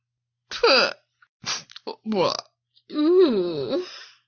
AS086508 disdain
voice of user AS086508
aversion, contempt, despisement, despite, despitefulness, disdain, disgust, female, human, loathing, repugnance, repulsion, revulsion, scorn, vocal, voice, woman, wordless